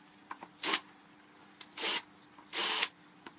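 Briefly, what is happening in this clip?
Scattered clinks and knocks of metal tools and parts being handled on a workbench over a faint steady hum.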